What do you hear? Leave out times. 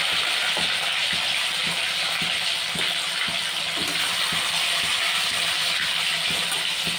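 Katla fish pieces frying in smoking-hot mustard oil in an iron kadai.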